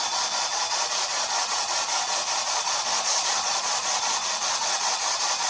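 Steady high hiss with a fast, even flutter, and no distinct event.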